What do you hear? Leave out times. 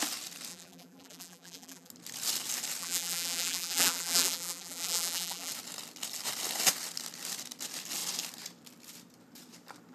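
Clear plastic bag crinkling and crackling as hands work it off a plastic blister pack.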